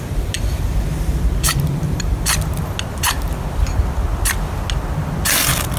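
Ferro rod struck with a steel striker over a tinder bundle: a series of short, sharp scrapes, then one longer, louder stroke about five and a half seconds in, throwing sparks to light the fire.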